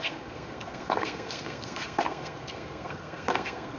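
Tennis rally: a tennis ball struck back and forth with rackets, four sharp pops roughly a second apart.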